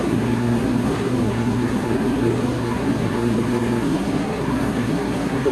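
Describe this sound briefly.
Steady low hum and rumble of eatery background noise, with faint indistinct voices underneath.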